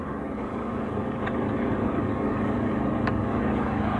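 Two faint, sharp clicks, about a second and a half and three seconds in, as power switches on a video player in the back of a car are flipped on, over a steady low hum.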